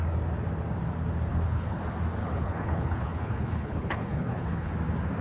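Steady low rumble of road traffic, with one faint click about four seconds in.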